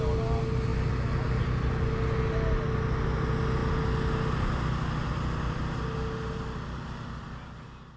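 A steady low engine-like drone with a held whine above it and faint voices, fading out near the end.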